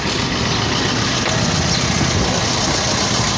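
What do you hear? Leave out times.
Car engine idling steadily amid outdoor street noise.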